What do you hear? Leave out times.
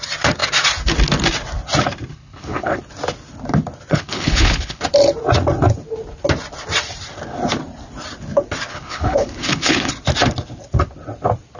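Electrical tape being pulled off the roll and wrapped around spliced wire-nut connections: irregular tearing and crinkling with scattered clicks and handling noise.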